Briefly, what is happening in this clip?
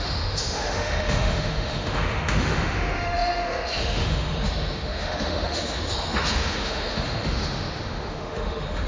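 Basketballs bouncing on a hardwood court in a large gym, with repeated sharp bounces and players' voices calling out during play.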